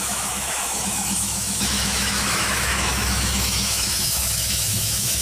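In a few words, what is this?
car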